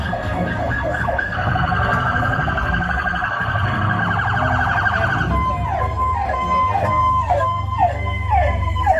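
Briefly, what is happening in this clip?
Police motorcycle sirens.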